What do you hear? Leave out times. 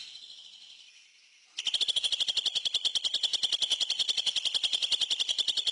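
Cucak ijo (green leafbird) singing a rapid, rattling 'ngentrok' phrase.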